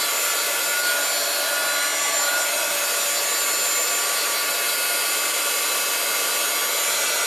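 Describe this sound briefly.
Handheld craft heat gun running steadily.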